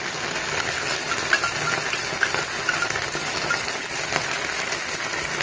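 Chopped onion, capsicum and green chillies sizzling in oil in a non-stick frying pan: a steady frying hiss, with a few faint clicks.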